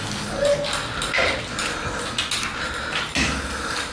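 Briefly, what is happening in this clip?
Several cats eating wet food from stainless steel bowls on wire stands: soft chewing and licking, with a few sharp clinks of a bowl.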